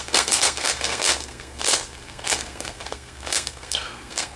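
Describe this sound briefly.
A modded Meffert's 4x4 puzzle cube being turned quickly by hand.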